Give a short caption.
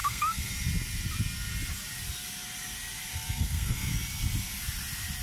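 Steady high hiss that cuts in abruptly, with irregular low rumbling gusts of wind on the microphone in three spells.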